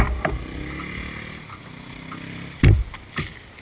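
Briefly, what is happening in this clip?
Supermotard motorcycle engine running with rising and falling revs, turning into rough clattering and repeated knocks as the bike crashes off the track into the vegetation.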